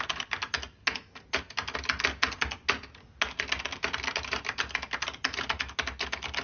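Typing on a computer keyboard: quick, irregular runs of keystroke clicks broken by short pauses, the longest of about half a second near the middle.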